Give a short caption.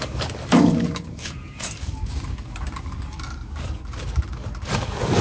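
Plastic bags and rubbish rustling and crinkling as they are pushed around with a grabber tool and a gloved hand, in irregular bursts with a few sharp knocks and crackles.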